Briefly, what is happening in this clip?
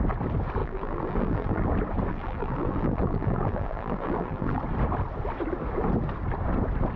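Strong wind buffeting the microphone in a steady low rumble, over water splashing around an inflatable kayak being paddled into the wind.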